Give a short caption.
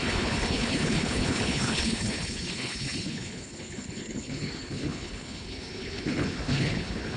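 Freight cars carrying trash containers rolling past at speed, their wheels clacking in repeating surges over the rail joints.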